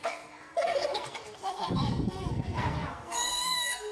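People laughing, then near the end a yellow plastic toy trumpet blown in one steady, high note lasting about half a second.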